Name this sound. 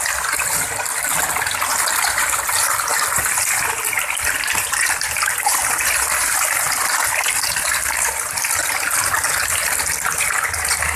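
fish splashing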